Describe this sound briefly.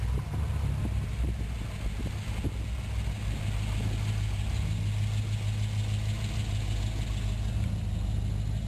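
Classic car engine idling close by: a steady low note with a slightly irregular beat.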